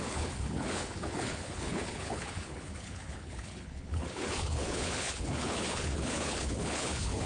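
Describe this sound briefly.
Floodwater rushing and churning through a grated drain chamber, a steady loud wash of water, with wind buffeting the microphone.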